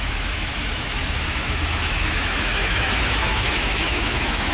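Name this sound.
rain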